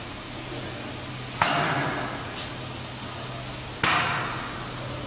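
Pneumatic piston filling machine cycling: two sharp hisses of air, about two and a half seconds apart, as its cylinder strokes, each trailing off over a second with a short puff just after. A low steady hum of a small air compressor runs underneath.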